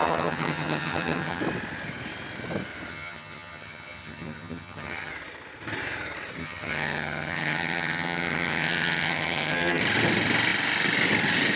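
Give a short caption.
Motorcycle engine running.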